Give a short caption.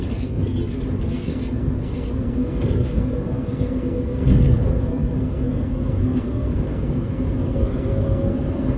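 RER B electric suburban train heard from the driver's cab, running along the track with a steady low rumble and a constant motor hum.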